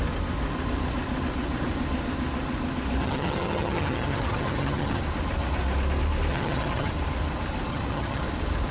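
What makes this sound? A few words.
car engine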